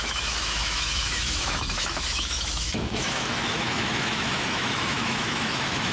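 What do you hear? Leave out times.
Masses of glass bottles clinking and breaking as they tumble and slide in a heap of bottles.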